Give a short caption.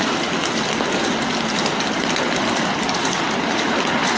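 Steady rain falling on a forest floor thick with dead leaves, with scattered sharper ticks of single drops.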